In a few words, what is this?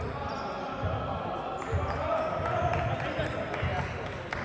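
basketball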